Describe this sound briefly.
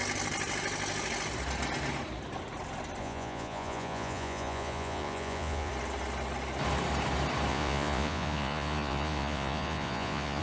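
Van's RV-12 light aircraft's Rotax 912 four-cylinder engine running steadily at idle with the propeller turning, just after its first-ever start on a newly built plane.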